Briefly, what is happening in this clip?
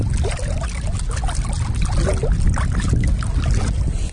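Water splashing and sloshing around people wading in a shallow creek, over a heavy low rumble of wind on the microphone.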